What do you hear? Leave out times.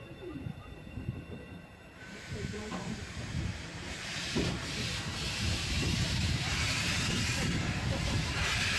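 Decauville 0-4-0 narrow-gauge steam locomotive on the move, heard from its footplate.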